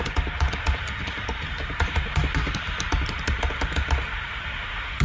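Typing on a computer keyboard: a quick, irregular run of key clicks, with one louder keystroke near the end.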